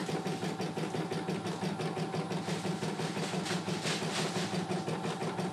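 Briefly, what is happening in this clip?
CNY E900 computerized embroidery machine stitching a design.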